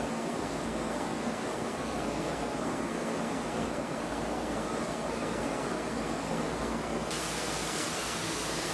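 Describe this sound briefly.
Steady rushing of an indoor waterfall in a tropical greenhouse, with a faint steady hum under it.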